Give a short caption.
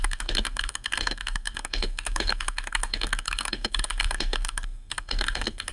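Fast, continuous typing on a Nuphy Halo65 mechanical keyboard with Gateron Baby Kangaroo tactile switches, an aluminium plate and double-shot PBT keycaps: a dense stream of key clacks, broken by a few brief pauses.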